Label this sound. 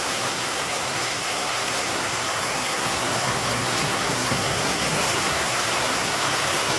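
rain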